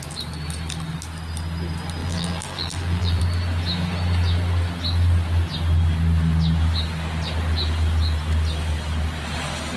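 An engine running nearby, a low hum that swells through the middle and eases off near the end. A small bird chirps repeatedly over it.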